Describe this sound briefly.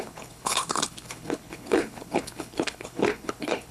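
Close-miked crunching and chewing of crispy-battered fried chicken drumsticks.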